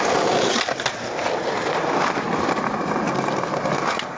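Skateboard wheels rolling over rough asphalt with a steady rumble, and sharp clacks of the board twice about a second in and twice more near the end.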